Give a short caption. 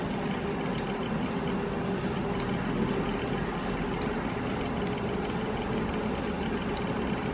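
Steady low background hum with faint, scattered light clicks of metal knitting needles as stitches are knit.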